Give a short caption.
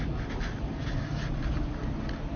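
Irregular rubbing and scratching of handling noise on a handheld camera as it is carried and panned, over a steady low rumble of the room.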